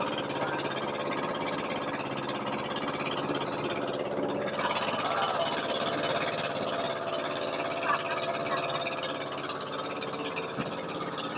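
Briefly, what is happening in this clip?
Engine of a wooden outrigger boat (bangka) running steadily under way, with a rushing hiss of water and wind that rises and falls.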